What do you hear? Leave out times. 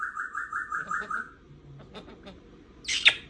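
African grey parrot whistling.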